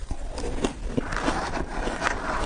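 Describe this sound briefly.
Close-up crunching as chunks of hard frozen ice are bitten and chewed: a dense, continuous run of sharp cracks and crackles.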